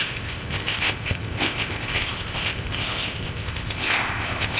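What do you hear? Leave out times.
Small metal hardware (bolts and a hex key) clinking and jingling irregularly as it is handled, with a few sharper clinks, over a steady low hum.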